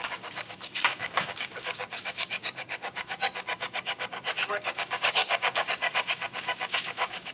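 SB11 spirit box sweeping through radio stations: a fast, even stutter of static chopped with broken snatches of broadcast audio, about seven pulses a second.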